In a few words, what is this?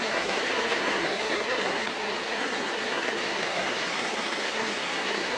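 aircraft engine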